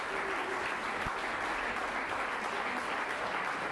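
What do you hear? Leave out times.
Audience applauding steadily.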